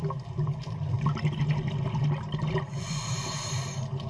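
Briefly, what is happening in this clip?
Scuba diver breathing through a regulator underwater.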